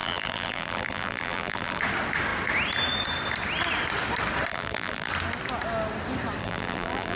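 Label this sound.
clapping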